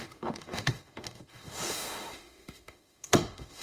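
Hands handling trading cards on small plastic display stands: scattered light taps and clicks, a soft sliding hiss about halfway through, and one sharper click a little past three seconds in.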